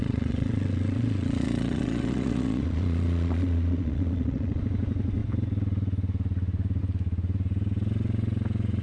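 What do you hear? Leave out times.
Yamasaki motorcycle's 140 cc YX single-cylinder four-stroke engine running on the move through a homemade twin-outlet exhaust with a baffle insert.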